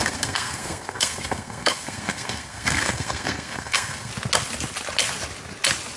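Hatchet chopping the limbs off a felled conifer: about nine sharp strikes, roughly one every two-thirds of a second, with a short pause near the middle, amid rustling of the branches.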